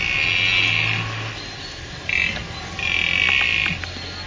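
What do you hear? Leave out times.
Red deer stag belling in the rut.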